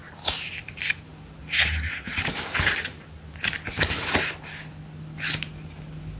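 Pages of a small illustrated booklet being turned by hand: faint paper rustles and flicks, several in a row.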